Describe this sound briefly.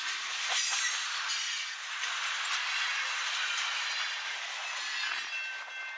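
Tail end of a long loaded freight train rolling past: tank cars and a covered hopper, their steel wheels clacking over the rail joints.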